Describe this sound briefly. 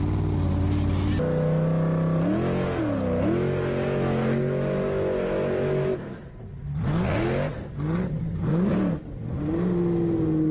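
Formula Offroad buggy's engine heard from onboard, revving up and down over and over under hard throttle.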